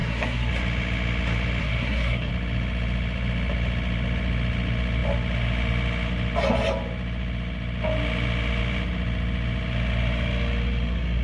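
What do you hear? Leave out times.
Takeuchi TB240 mini excavator's diesel engine running steadily while the boom, arm and bucket are worked and the machine swings.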